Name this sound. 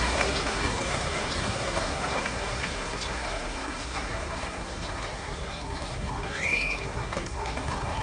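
rain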